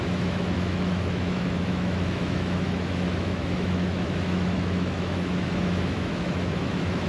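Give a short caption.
A passenger ferry under way: its engines running in a steady low drone over the rush of the churning wake and wind at the stern.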